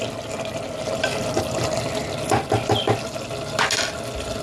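A spoon stirring wet mutton curry and tamarind leaves in a pressure cooker: soft wet stirring, with a few sharp knocks of the spoon against the pot about two and a half to three seconds in and once more near four seconds. A steady hum runs underneath.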